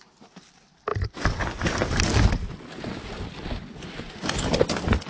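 Dry brush scraping and twigs crackling as a person pushes and climbs through scrub on a rocky slope, with scuffing footsteps and a low rumble. It starts suddenly about a second in and keeps on densely.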